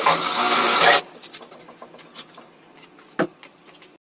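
Power drill boring into the wooden drawer side for about a second, then stopping. Light clicks and one sharp knock follow, the knock about three and a half seconds in.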